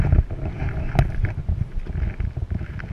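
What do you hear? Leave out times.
Hooked trout being played to the bank, splashing at the surface in irregular bursts, with wind rumbling on the microphone.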